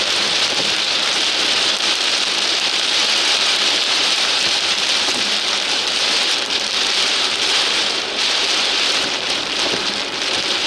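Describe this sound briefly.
Torrential rain pelting the windshield and roof of a moving car, heard from inside the cabin as a steady, dense hiss.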